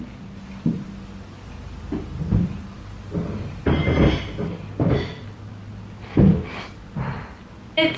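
A few short, soft knocks and rustles of gloved hands working a small nose stud into a fresh nostril piercing, over a faint steady low hum.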